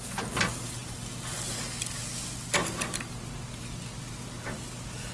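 Pork ribs sizzling over a charcoal grill fire, a steady hiss, with a few sharp clinks of a metal spatula against the ribs and grate, around a half and two and a half seconds in.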